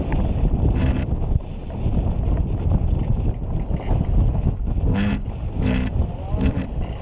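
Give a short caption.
Wind buffeting the microphone of a camera on a sailboat under way, with choppy water rushing along the hull. The noise is a loud, uneven rumble that rises and falls with the gusts.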